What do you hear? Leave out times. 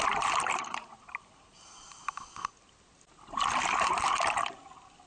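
A scuba diver breathing through a regulator underwater.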